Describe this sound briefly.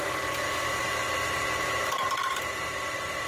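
Wood lathe spinning a maple burl vase while a gouge cuts the wood: a loud, rasping scrape with a steady whine under it, broken by a few brief pauses where the tool lifts off.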